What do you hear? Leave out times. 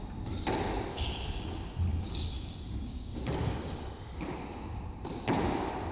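Squash rally.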